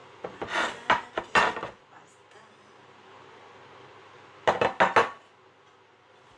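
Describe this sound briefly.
Ceramic dinner plates clattering as they are handled and set down on a countertop, in four short bursts of clinks and knocks.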